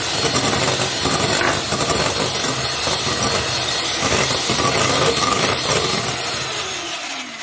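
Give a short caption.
Electric hand mixer whipping egg whites and icing sugar in a glass bowl, its beaters whirring through the stiffening meringue. The motor runs steadily.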